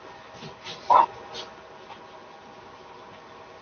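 Crayon strokes on rough watercolour paper, faint and scratchy. About a second in there is one short, high-pitched squeak, the loudest sound here, from an unidentified source.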